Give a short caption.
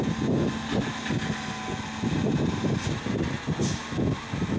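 SDLG wheel loader's diesel engine running with an uneven rumble as it drives up to and lifts a big bag of fertilizer.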